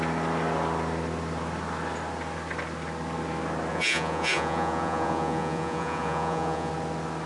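Two short, sharp puffs of breath about half a second apart, over a steady low hum.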